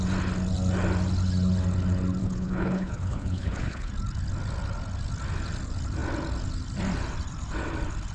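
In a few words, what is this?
fishing reel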